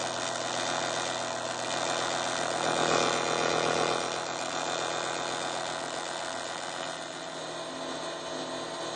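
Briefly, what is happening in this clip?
TIG welding arc on aluminium: a steady electric buzz with an even, layered tone, the AC arc fusing an aluminium tube to an aluminium flange.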